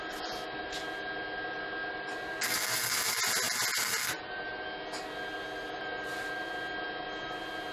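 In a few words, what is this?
welder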